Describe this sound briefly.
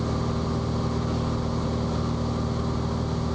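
Cessna 182's engine and propeller running steadily in cruise flight, a constant drone with a few steady tones.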